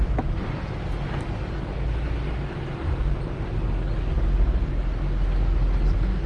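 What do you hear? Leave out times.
Vehicle driving slowly down a trail: a steady low rumble of engine and tyres, with a few faint clicks.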